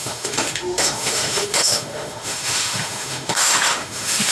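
Metal tools and parts clinking and knocking while work goes on in a car's engine bay, with a short rushing noise about three and a half seconds in.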